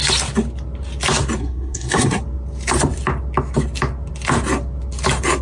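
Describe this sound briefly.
A crinkle-cut knife slicing a block of tofu on a wooden cutting board.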